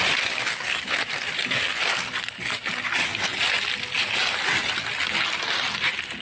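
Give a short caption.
Ground fire crackling as it burns through dry fallen leaves, a dense stream of irregular snaps with a few sharper cracks, mixed with the crunch and rustle of dry leaf litter underfoot.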